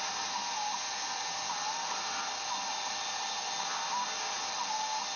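Sieg X2 mini mill cutting aluminium under flood coolant: a steady high whine from the spindle, driven by a modified treadmill motor, and the end mill cutting. Short rising and falling tones recur about once a second as the cutter moves along its path.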